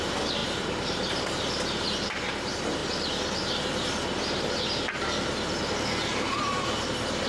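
Three sharp knocks, about a second and a half, two and four and a half seconds in, as wooden blocks are set against a galvanized steel sheep squeeze chute. Under them runs a steady rushing background noise, and small birds chirp throughout.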